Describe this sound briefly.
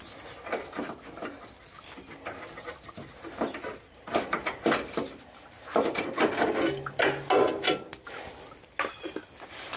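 Hands working an old fuel filter free of its fuel line clamps and fittings: scattered clicks, scrapes and rubbing.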